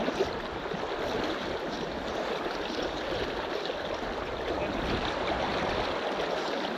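River water rushing and splashing over rocks in a fast, shallow current: a steady, even rush.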